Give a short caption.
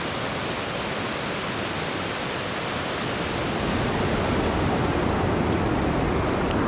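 A large waterfall, rushing steadily and loudly as it plunges into a pool.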